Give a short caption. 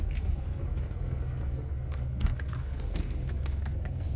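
A vehicle on the move: a steady low rumble.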